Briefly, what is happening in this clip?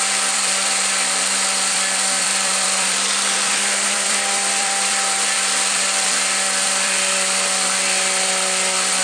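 Electric random orbital hand sander running steadily, sanding excess baked polymer clay flush on a small wooden piece.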